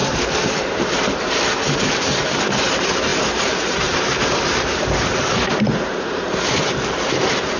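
A wet rag wiping and rubbing over the metal-clad side of an antique camelback trunk, with a few light knocks and clicks, the sharpest about five and a half seconds in.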